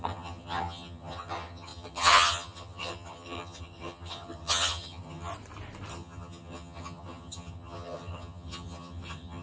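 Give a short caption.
Close-up eating sounds: wet chewing and smacking of rice and curry eaten by hand, broken by sharp crunches of papad (fried lentil wafer) being bitten.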